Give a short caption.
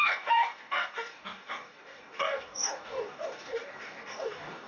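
German Shepherd puppy yelping and yipping in short high-pitched calls, some sliding in pitch.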